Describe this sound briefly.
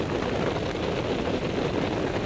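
Steady wind rush on the microphone of a camera riding on a moving quad or motorbike, over the vehicle's engine and road noise while cruising.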